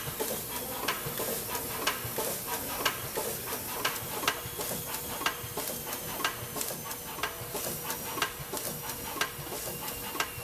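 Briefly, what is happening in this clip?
Bottle shrink-sleeving line running: steady machine noise with a held tone, turntable and conveyor moving bottles.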